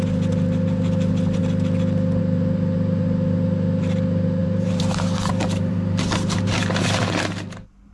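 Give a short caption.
Panasonic microwave oven: a couple of short keypad beeps.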